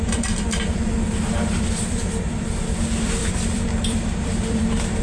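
Interior noise of a Stadler FLIRT ER160 electric multiple unit: a steady low rumble with a faint constant hum and a few light clicks and rattles.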